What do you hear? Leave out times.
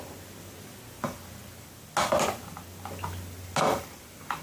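Metal spoon clicking and scraping against a plastic tub and a glass bowl as pitted sour cherries are scooped across, a dozen or so sharp, irregular taps.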